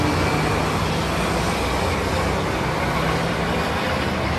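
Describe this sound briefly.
Road traffic.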